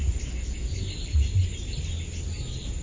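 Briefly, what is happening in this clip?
Insects droning steadily at a high pitch.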